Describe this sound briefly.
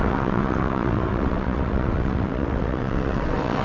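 City street traffic noise.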